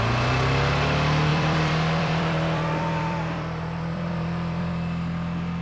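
A motor vehicle's engine revving up over the first second, then running steadily at high revs.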